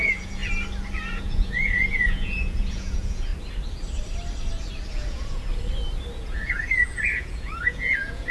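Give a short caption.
Small birds chirping in short scattered phrases, over a steady low rumble of outdoor background noise.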